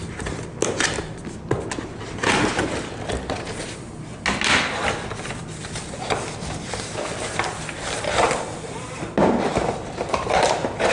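A cardboard box being opened and its packaging handled: scattered taps and knocks of the cardboard lid and flaps, and rustling of the white wrapping around the keyboard as it is lifted out. The strongest rustle comes about four seconds in and a sharp knock about nine seconds in.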